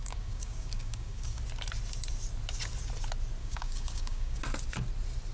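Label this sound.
electric screwdriver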